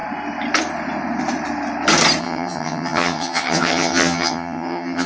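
Hitachi mini excavator's diesel engine running steadily, with sharp knocks and clanks from the bucket and arm working: a loud knock about one and a half seconds in and a run of knocks as the bucket tips a load of manure into the trailer.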